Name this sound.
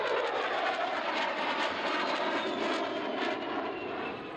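fighter jet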